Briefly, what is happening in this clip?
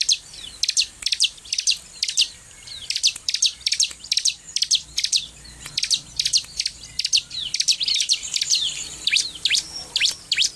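Bar-winged prinia (ciblek) calling.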